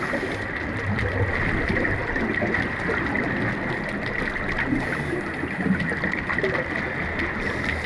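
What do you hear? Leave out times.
Steady underwater bubbling and gurgling water, with many small pops.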